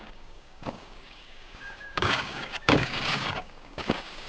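Skis sliding along a snowpark box and hitting snow: rough scrapes and sharp knocks, the loudest about two and a half seconds in, with a shorter hit a second later.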